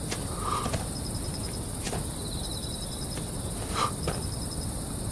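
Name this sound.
cricket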